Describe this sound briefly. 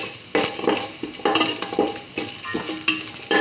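Sliced onions and shallots sautéing in oil in a metal pan, with a light sizzle. A spatula scrapes and taps against the pan over and over as they are stirred.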